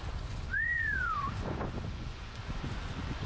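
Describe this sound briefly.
Wind buffeting the microphone, a steady low rumble.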